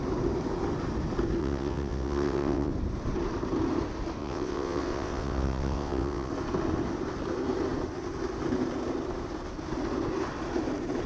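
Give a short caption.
Orange plastic sled sliding fast down a groomed, corduroy-textured snow run: a steady low scraping rumble of the sled's bottom running over the packed snow.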